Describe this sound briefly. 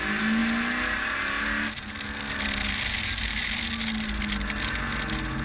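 Car engine revving up and down hard with loud exhaust, heard from inside the car during a fast drive.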